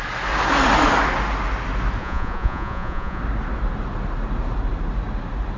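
A car driving past: a whoosh of road and engine noise that swells about half a second in, then settles into a steady low rumble.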